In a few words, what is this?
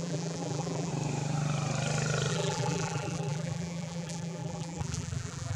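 engine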